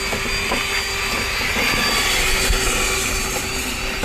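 Small electric motor and gears of a radio-controlled model construction vehicle whirring steadily with a high whine, with a few light clicks.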